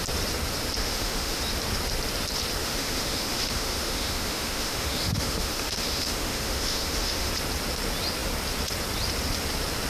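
Steady high-pitched chirring of insects, with short rising chirps over it every second or so. Scattered light clicks come from the thin rods being bent and woven by hand.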